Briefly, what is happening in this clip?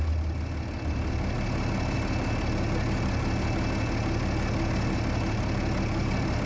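Ursus 1224 Turbo tractor's turbocharged diesel engine running steadily, heard from the cab.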